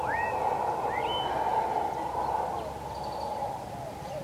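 Mantled howler monkeys roaring in a distant chorus, a continuous rough drone that eases off a little past halfway. Two short upward-sweeping bird calls cut through it in the first second and a half.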